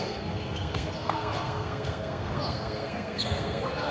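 Badminton doubles on a wooden sports-hall floor: sneakers squeaking several times in short high chirps as players move, with a few sharp racket-on-shuttlecock taps, over echoing voices in the large hall.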